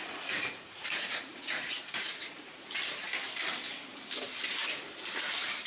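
A run of short scraping strokes at an uneven pace, about one or two a second.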